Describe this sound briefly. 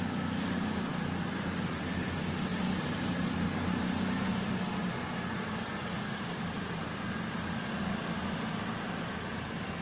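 CrossCountry Voyager diesel-electric multiple unit passing close, its underfloor diesel engines running with a low hum.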